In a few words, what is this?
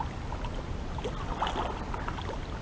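waves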